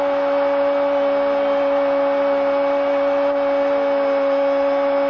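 A steady hum holding one unchanging pitch with several overtones, over a hiss of noise.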